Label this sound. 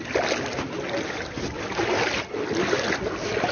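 water splashing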